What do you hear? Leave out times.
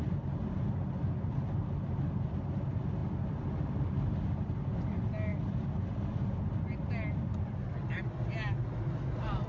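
Steady road noise inside a car cabin at highway speed: a constant low rumble of tyres and engine.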